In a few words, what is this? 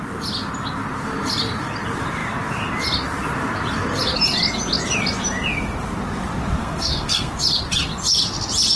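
house sparrow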